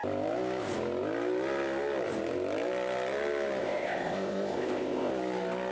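Engine of a tube-frame off-road buggy revving hard as it claws up a steep dirt hill, wheels spinning and throwing dirt; the revs dip briefly twice, about two and four and a half seconds in.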